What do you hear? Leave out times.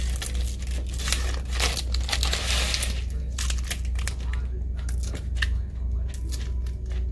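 Excess adhesive vinyl being peeled off the backing sheet of a cut wall decal, lifted with a craft knife, and the peeled scrap vinyl crinkling as it bunches up. It comes in several stretches with small clicks between.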